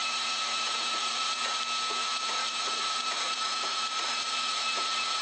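Motor-driven shop press running with a steady high-pitched whine while its ram bends a flat iron brace over a pipe.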